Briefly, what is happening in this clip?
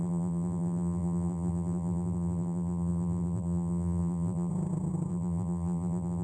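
DJI Phantom quadcopter's electric motors and propellers humming steadily, heard close up from the camera on board, the pitch wavering up and down as the motors speed up and slow down in strong wind.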